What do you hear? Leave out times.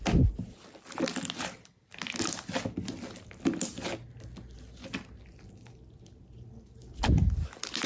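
Hands kneading, folding and stretching glossy brown slime. It gives off irregular sticky crackles and sharp clicking pops as air is squeezed out.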